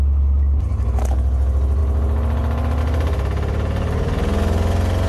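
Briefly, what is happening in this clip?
A car engine accelerating.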